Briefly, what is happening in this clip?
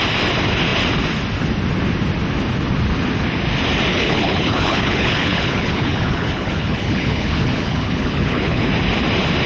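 Heavy surf breaking on a sand beach: a continuous wash of foam and backwash.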